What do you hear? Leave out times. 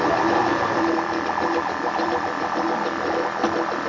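Hyrel 3D printer running a print, its stepper motors whining and buzzing in steady tones as the print head moves in short strokes.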